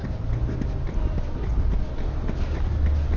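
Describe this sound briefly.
Inline hockey skates with 85a urethane wheels striding fast over rough city asphalt: a constant low rolling rumble with frequent small clicks and knocks from the strides and the cracks in the pavement.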